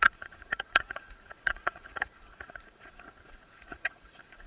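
A runner's footfalls on a dirt track jolting the camera: irregular knocks about twice a second, the loudest two in the first second.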